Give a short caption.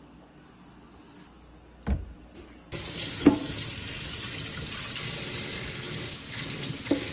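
Kitchen faucet running into a stainless steel sink.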